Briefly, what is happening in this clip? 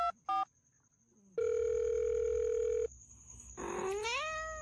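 Telephone keypad tones.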